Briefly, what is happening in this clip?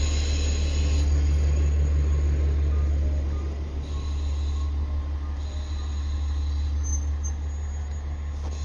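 Two-car KiHa 47 diesel railcar pulling into a station. Its wheels knock over the rail joints as it nears.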